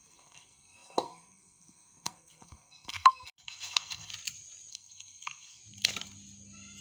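Knife and fingers cutting and peeling the steamed banana-leaf wrapping of a moode kottige on an aluminium plate: crisp leaf crinkling and tearing, with sharp clicks of the knife on the plate, the loudest about three seconds in. A low steady hum comes in about five and a half seconds in.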